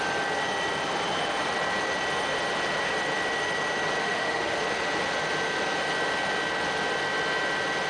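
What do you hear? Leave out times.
Helicopter in flight heard from inside its cabin: a loud, steady engine and rotor noise with a thin, steady high whine running through it.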